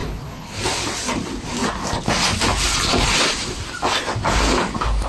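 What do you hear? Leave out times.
Rustling of a padded fabric gig bag and handling knocks as an acoustic guitar is pulled out of it.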